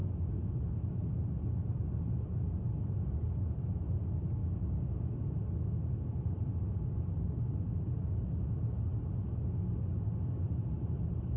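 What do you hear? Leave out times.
Steady low rumble of cabin noise inside a Boeing 787-8 airliner on approach, the engines and rushing airflow blended into one even drone.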